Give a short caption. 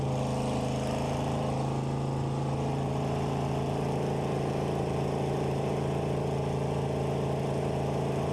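Combine harvester's engine running loud and steady, heard from inside the cab.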